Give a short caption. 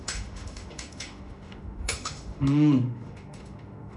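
Spoons and dishes clinking and knocking, a string of short clicks as golgappas are filled and eaten.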